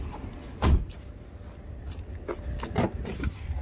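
A BMW 3 Series saloon's rear door shut with a heavy thump about a second in, then the boot lid released and opened with a second, lighter thump and clicks about three seconds in. Light rattling clicks run in between.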